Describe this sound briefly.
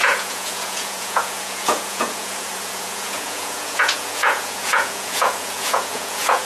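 Chef's knife slicing through a cabbage onto a wooden cutting board: a few scattered cuts.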